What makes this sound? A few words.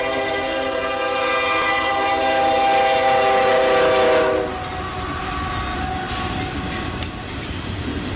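freight train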